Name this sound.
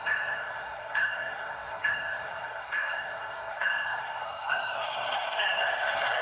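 model train bell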